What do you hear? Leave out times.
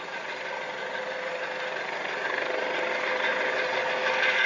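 US Coast Guard MH-65 Dolphin helicopter hovering low over the water.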